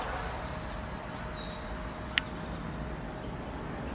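Small birds chirping in short, high, repeated calls over a steady low outdoor rumble; the chirping stops about two and a half seconds in, and one sharp click comes just before it ends.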